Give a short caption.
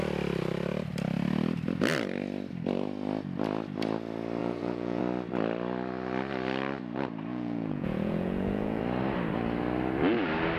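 2017 Kawasaki KX250F's single-cylinder four-stroke engine revving hard as the dirt bike pulls away, its pitch climbing and dropping several times as it goes up through the gears.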